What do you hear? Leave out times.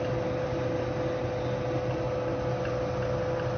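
Rice mill's paddy huller running steadily while hulled bamboo rice streams from its chute into a basin.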